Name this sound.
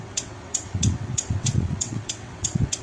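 relay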